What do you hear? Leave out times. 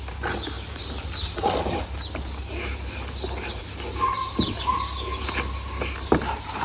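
Two young Kangal dogs play-fighting, heard faintly: scattered short scuffles, brief dog vocalisations and sharp clicks of claws on tile, over a steady low rumble.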